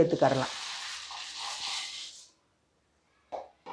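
Dry fusilli pasta tipped into a pan of boiling water, which hisses for about two seconds before stopping.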